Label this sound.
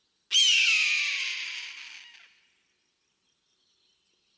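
eagle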